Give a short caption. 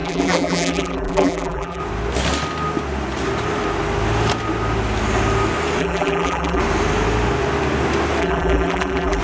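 Heavy-equipment engines (a Caterpillar wheel loader and a grapple excavator) running steadily under work.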